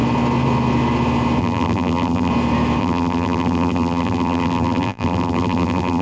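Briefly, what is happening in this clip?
Steady mechanical hum of a motor running, holding a few constant tones without change.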